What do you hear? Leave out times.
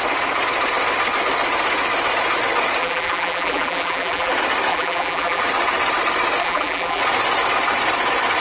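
Sewing machine running steadily without a break, an even mechanical clatter of stitching.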